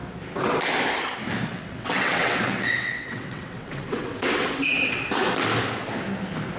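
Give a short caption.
A squash rally.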